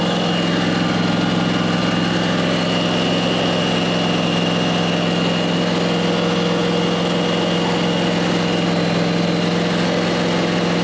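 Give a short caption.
John Deere X585 garden tractor's Kawasaki V-twin engine running steadily at idle.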